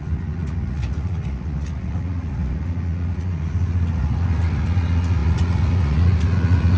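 Tractor engine running steadily under load while pulling a seed drill, heard from inside the cab as a low, even hum. It grows a little louder from about three and a half seconds in.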